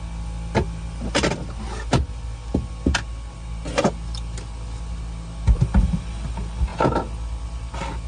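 Scattered wooden knocks and clunks as the bed panels and fittings inside a camper van are moved and set in place, about eight in all, the loudest near the end, over a steady low hum.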